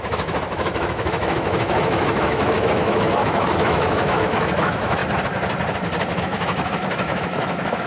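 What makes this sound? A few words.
steam train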